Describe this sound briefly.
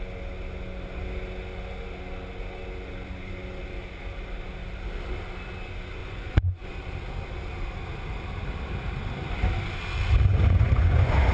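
Jump plane's engine droning inside the cabin, a steady hum with several steady low tones.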